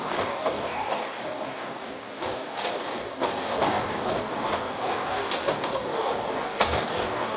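Crowd noise with a series of sharp thuds from wrestlers' bodies hitting the wrestling ring's canvas and boards, the loudest near the end.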